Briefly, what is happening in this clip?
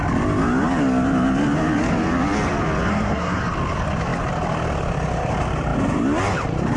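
Yamaha YZ250 single-cylinder two-stroke motocross engine, heard on board, revving hard and backing off again and again. The pitch rises with each pull on the throttle and drops as the rider shuts off for turns.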